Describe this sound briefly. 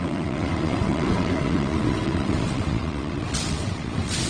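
A locomotive-hauled Taiwan Railways Chu-kuang Express train running through an underground station without stopping.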